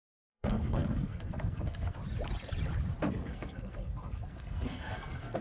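Wind buffeting the microphone over choppy water around a small boat, with a few light knocks and a brief dropout to silence just after the start. Just before the end a fishing reel starts to whir.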